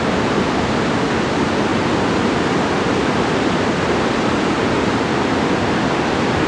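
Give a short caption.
Steady, loud rush of a river pouring through a rocky canyon.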